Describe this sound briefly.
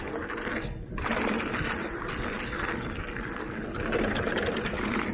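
Electric mountain bike riding a dirt trail: a steady rush of tyre noise over dirt and leaves with rattling and clicking from the bike and a mid-drive motor whirring underneath.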